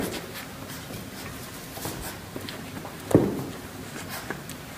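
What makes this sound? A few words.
puppy paws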